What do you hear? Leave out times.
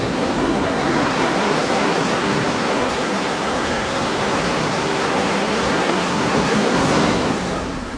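Sea waves washing on a rocky shore.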